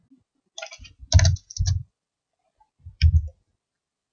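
Computer keyboard and mouse clicks in a few short clusters, about a second in and again just past three seconds.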